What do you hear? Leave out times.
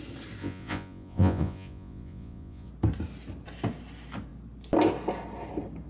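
Metal cans and bottles being set down and shifted on a cupboard shelf: scattered knocks and light clinks at irregular intervals.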